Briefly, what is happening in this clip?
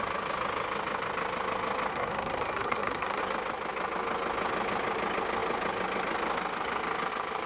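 Zetor tractor's diesel engine idling steadily.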